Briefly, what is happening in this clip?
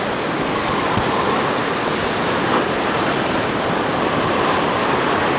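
Ocean surf washing against a rock ledge.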